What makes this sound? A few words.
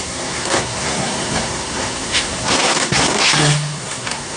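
fabric bag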